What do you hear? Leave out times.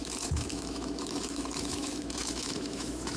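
Thin plastic packaging of a pack of trading-card sleeves crinkling and crackling as it is handled, in quick irregular ticks.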